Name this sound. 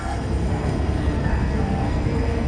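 pruning shears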